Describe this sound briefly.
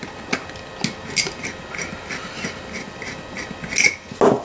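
Light, irregular clicks and taps of small metal parts and screws being handled while the sextant is taken apart.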